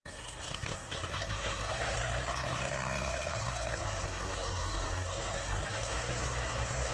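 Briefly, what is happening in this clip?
Diesel engines of a Fiat 640 and a Belarus MTZ-50 tractor running hard under heavy load, pulling a sugarcane-loaded trolley stuck in mud.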